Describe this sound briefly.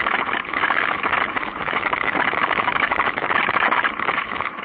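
Mountain bike rolling along a gravel track: the tyres crunch over loose stones and the bike rattles over the bumps.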